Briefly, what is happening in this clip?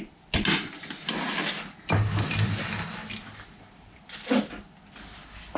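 Metal lathe running while abrasive cloth is held against a spinning steel shaft to polish it: a steady low hum under a rasping hiss.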